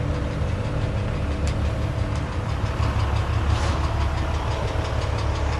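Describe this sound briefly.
City bus idling with a steady low engine rumble.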